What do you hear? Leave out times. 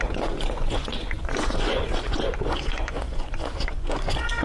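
Close-up chewing of a crispy breadcrumb-coated fried cake.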